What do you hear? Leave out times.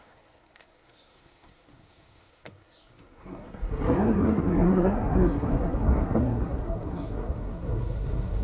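Thunderstorm.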